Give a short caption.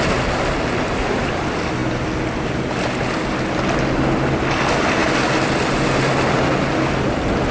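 Choppy inlet water and wind on the microphone, with a boat engine humming steadily underneath.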